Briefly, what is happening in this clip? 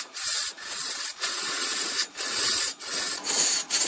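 A turning tool cutting into red incense wood spinning on a wood lathe, making a steady high hiss that is broken up by many brief gaps.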